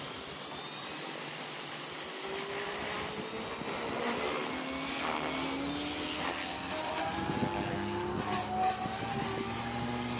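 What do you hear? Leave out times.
Devil 380 Fast electric RC helicopter spooling up.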